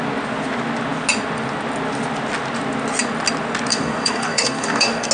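Metal spoon tapping and scraping against an enamel bowl while serving out rice: a scatter of light clinks over a steady low hum.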